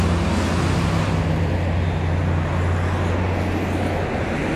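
Road traffic on a city avenue: a motor vehicle's engine runs close by with a steady low hum over tyre and traffic noise, easing off about four seconds in.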